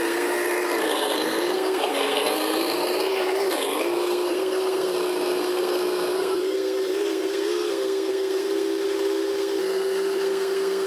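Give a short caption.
Simulated V8 engine sound for a Tamiya M1025 Hummer RC truck, running continuously.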